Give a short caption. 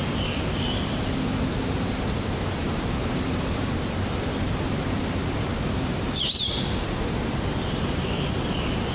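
Birds calling over steady outdoor background noise.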